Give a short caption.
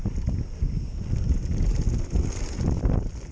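Wind buffeting a GoPro's microphone during a fast mountain-bike descent, over a steady rumble of knobby tyres on packed dirt. Short knocks and rattles come from the bike as it runs over bumps.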